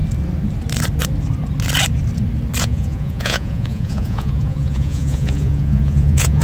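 Hands plucking fresh herb leaves from their stems: a handful of crisp snaps and rustles, with two close together near the end, over a low steady rumble.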